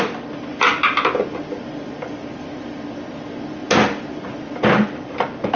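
Screwdriver knocking against the plastic turbidimeter housing as it punches out the knock-out covers on the corner mounting holes. There are about four sharp plastic knocks, with lighter clicks and taps between them.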